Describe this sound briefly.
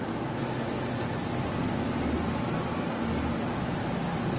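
Cabin sound of a New Flyer XN60 articulated bus on the move, with its Cummins Westport ISL G natural-gas engine running under the road noise. The engine note rises and falls several times.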